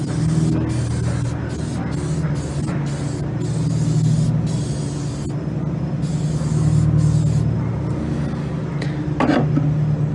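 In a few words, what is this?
aerosol spray can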